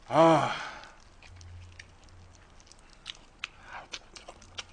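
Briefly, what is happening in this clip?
Close-miked eating of spicy blue crab: chewing, with many short sharp clicks and cracks from the spoon, the pan and the crab shells.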